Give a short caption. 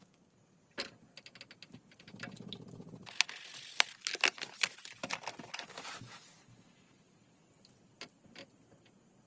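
Metal spoon and silicone spatula clicking and scraping against a stainless steel saucepan as milk is stirred, in scattered light taps.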